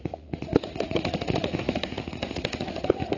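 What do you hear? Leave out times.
Paintball markers firing: sharp, irregular pops, some single and some in quick runs.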